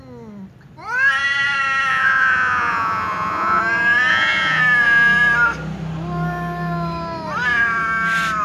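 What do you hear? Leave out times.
Two tom cats, a black-and-white tuxedo and a ginger, caterwauling at each other in an angry standoff.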